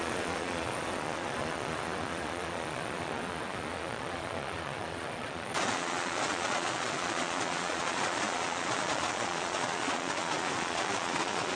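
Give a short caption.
Small mountain brook cascading over boulders, a steady rush of water.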